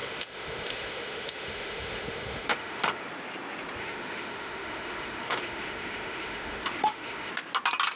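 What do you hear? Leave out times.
Dishes, cutlery or small camping gear being handled.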